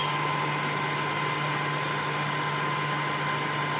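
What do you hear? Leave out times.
Small wood lathe and dust extractor running steadily while a turning tool scrapes the spinning epoxy resin pen blanks.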